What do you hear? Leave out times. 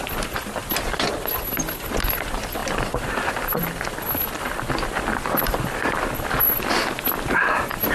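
Mountain bike rolling down a rocky dirt singletrack: tyres crunching over gravel and loose stones, with frequent sharp knocks and rattles from the bike over the bumps.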